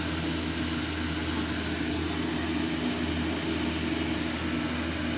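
Steady low machine hum, unchanging, like an engine or motor running.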